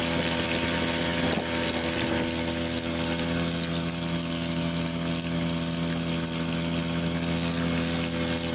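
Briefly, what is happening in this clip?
Gamefisher 3.0 hp two-stroke outboard motor running at a steady speed, pushing the boat along.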